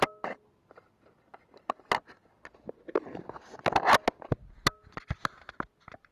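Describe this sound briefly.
Close handling noise on a chest-mounted action camera and its plastic waterproof housing: an irregular string of sharp clicks and knocks with some rubbing, a few of the knocks ringing briefly.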